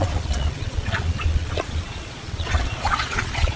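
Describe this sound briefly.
Open-air rural ambience: a low wind rumble on the microphone, a steady faint high-pitched buzz, and scattered short animal calls, with a few sharp knocks from the phone being handled.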